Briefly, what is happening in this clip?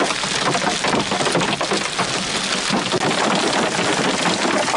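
Quarter-sized hail pelting the road, grass and puddles in a dense, steady clatter of small impacts.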